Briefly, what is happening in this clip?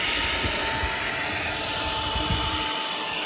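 Xiaomi Mi Vacuum Cleaner Mini handheld vacuum running on its lowest setting: the motor's steady rushing hum with a single held tone.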